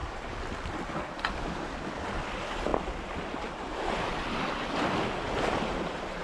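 Sea waves washing and breaking over shoreline rocks, with wind buffeting the microphone.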